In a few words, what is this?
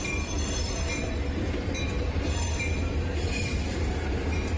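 freight train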